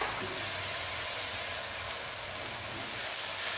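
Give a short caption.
Steady sizzling of freshly washed, chopped fenugreek (methi) leaves going into a steel pan of hot oil and fried onion-ginger-garlic paste, with a few light clinks of utensils.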